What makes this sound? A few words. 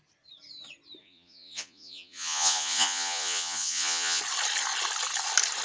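water tap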